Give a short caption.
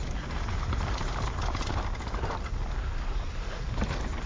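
Downhill mountain bike ridden at speed over rough ground: a dense, irregular clatter of chain, frame and suspension knocks over a heavy low rumble of wind on the microphone.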